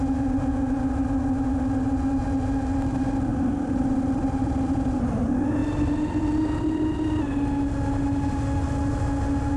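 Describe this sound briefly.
5-inch FPV quadcopter's brushless motors and propellers whining steadily in flight over a rumble of wind and prop wash.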